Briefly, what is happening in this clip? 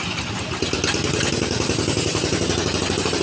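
An engine running with an even chugging beat.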